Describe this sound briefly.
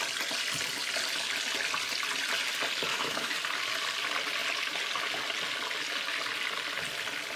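Potato fries and chicken pieces deep-frying in hot oil: a loud, dense sizzle and crackle of bubbling oil.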